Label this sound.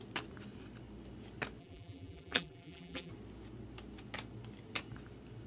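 trading cards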